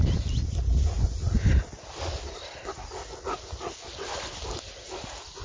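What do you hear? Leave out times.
German Shepherd panting close by, with wind rumbling on the microphone.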